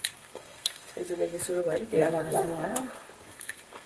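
Close-up chewing and sharp wet mouth clicks from someone eating rice and curry. About a second in, a woman's voice comes in for roughly two seconds.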